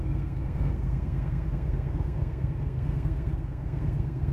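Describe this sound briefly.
Motorcycle engine running at a steady cruise, a loud, even low rumble heard from on the bike while riding.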